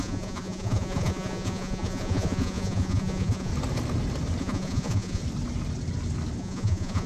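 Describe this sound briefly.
Heavy rain from a hurricane storm band pattering steadily, heard through a window, with gusts of wind.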